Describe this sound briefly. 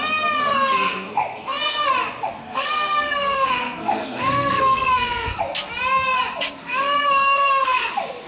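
A baby crying.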